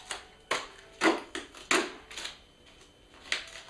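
Green tape being peeled off a plastic deli cup, with the thin plastic crackling as it is handled. A string of short crackles, the loudest about a second and a quarter in and again near two seconds.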